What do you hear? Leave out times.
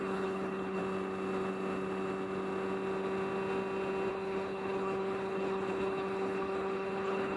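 Motor and propeller of an FPV aircraft heard through its onboard camera.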